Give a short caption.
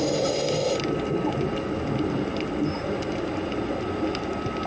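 Scuba diver breathing through a regulator underwater.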